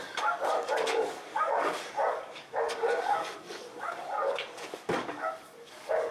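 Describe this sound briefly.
An animal whining and yelping in many short, pitched cries, with a few sharp knocks in between.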